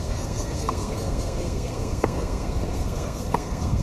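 Tennis ball struck back and forth in a doubles rally: sharp racket-on-ball pops about every second and a half, with the loudest near the end. A steady low rumble runs underneath.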